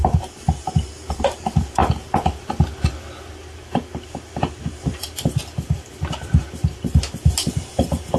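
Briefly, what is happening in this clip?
Hand screwdriver turning the screws of a plastic cover plate on a GFCI outlet.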